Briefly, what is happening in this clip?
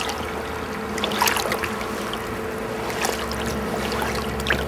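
River water running and lapping around wading anglers, with many short splashes scattered through it as a hooked Atlantic salmon is played in towards a landing net.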